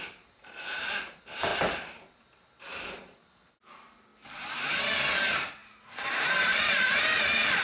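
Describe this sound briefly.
Electric drive motors and rubber tracks of a small tracked robot whirring in start-stop bursts as it is driven: a string of short bursts.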